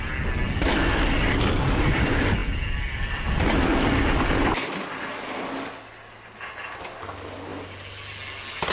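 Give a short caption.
Wind buffeting an action camera's microphone and mountain-bike tyres rolling fast over a dirt trail, a loud rumble that swells and eases over the jumps.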